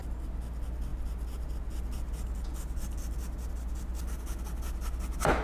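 A kitchen knife thinly slicing a raw potato on a plastic cutting board: quick, regular strokes of the blade through the potato and onto the board, with one sharper knock near the end.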